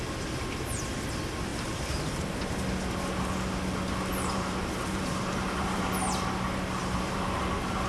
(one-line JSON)
{"title": "Calgary International Airport, Calgary, AB, Canada - Baggage Carousel", "date": "2015-12-06 18:40:00", "description": "Black squeaky rubber against stainless steel. Baggage claim carousel #4 with no baggage on it. Zoom H4n Recorder", "latitude": "51.13", "longitude": "-114.01", "altitude": "1094", "timezone": "America/Edmonton"}